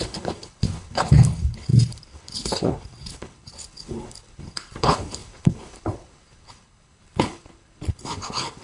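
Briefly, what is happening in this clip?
Knife cutting through raw boned leg of lamb on a cutting board as the muscles are separated, with the meat pulled apart and handled.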